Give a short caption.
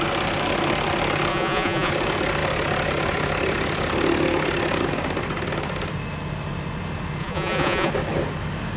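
Utility bucket trucks' engines running steadily, with repeated bursts of loud, harsh mechanical noise from the work at the pole.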